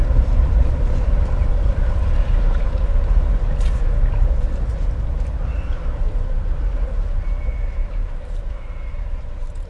frankfurt/oder, holzmarkt: river bank - the city, the country & me: ambience at the oder river
ambience at the oder river
the city, the country & me: september 27, 2014